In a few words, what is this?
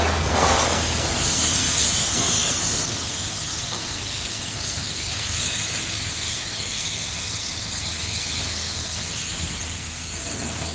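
air lance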